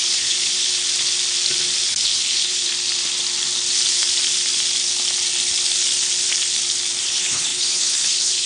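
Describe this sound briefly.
Beef burger patties sizzling in hot rendered beef fat in a titanium-coated stainless steel frying pan, a steady frying hiss.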